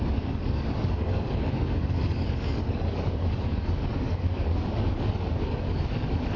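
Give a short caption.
Double-stack intermodal freight train's loaded well cars rolling past: a loud, steady rumble of steel wheels on rail with scattered clicks.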